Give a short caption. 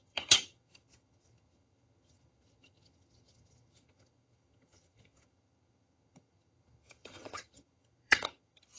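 Glossy slime being squeezed and pressed out of small plastic cups.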